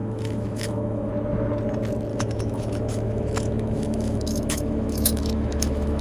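Low, steady droning hum that slowly grows louder, with scattered sharp metallic clicks and small jingles, thickest in the middle.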